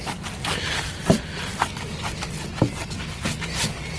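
Gloved hands kneading raw ground beef and diced onion in a wooden bowl: soft squelches of the meat being pressed, with the rustle of disposable gloves. The sounds come as about five short, separate squishes spread over a few seconds.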